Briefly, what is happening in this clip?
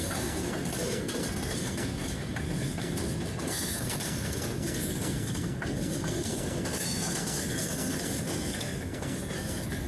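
Freight train's tank cars and boxcars rolling past: a steady rumble of steel wheels on rail, with scattered clicks over the rail joints.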